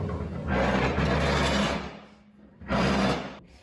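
A steel 42-inch lawn tractor mower deck dragged out across a concrete floor, scraping in two pulls: a longer one starting under a second in and a shorter one about three seconds in.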